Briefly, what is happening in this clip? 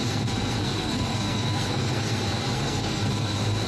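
Steady hum and low rumble of running industrial machinery, with a constant thin high whine over it.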